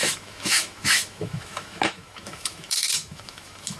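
Handling noises on a cutting mat: a few short rustling brushes, a single sharp tap about two seconds in, and a quick rattle of clicks a second later, as a cardboard-reel cylinder is set down and a tool is picked up.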